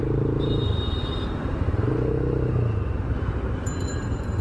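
Taro GP V3 motorcycle engine running while riding, its pitch dipping and rising again about halfway through, over steady wind and road noise.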